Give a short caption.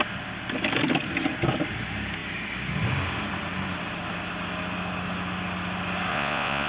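Inside the cabin of a 2016 Dodge Grand Caravan with its 3.6-litre V6 running in Drive.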